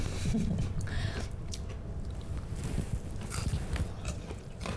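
Raw carrot stick being bitten and chewed: crisp crunches, with two sharper ones in the second half.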